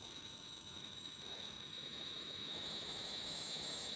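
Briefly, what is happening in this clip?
Tropical rainforest insect chorus: a dense, rapid high-pitched pulsing chirr.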